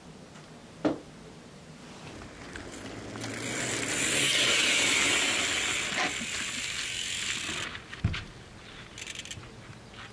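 Mountain bike's rear freehub ratchet buzzing as the bike coasts up, swelling and then fading over a few seconds. A single knock follows about seven and a half seconds in, then a few light clicks.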